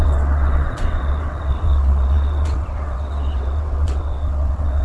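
Outdoor ambience: a steady low rumble with faint, high chirps repeating every second or so.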